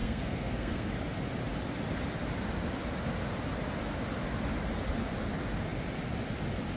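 Rapids on the River Dee rushing over rocks, a steady even noise of white water, which cuts out for an instant near the start.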